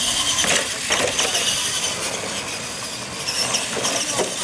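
R/C monster trucks racing side by side, their electric motors and gears running with a steady high whine over the noise of the tyres on artificial turf.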